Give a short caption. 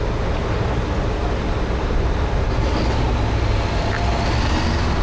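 Steady outdoor background rumble, a dense noise heaviest in the low end, with no speech.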